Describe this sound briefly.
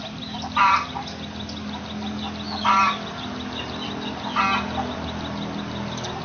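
Domestic fowl calling.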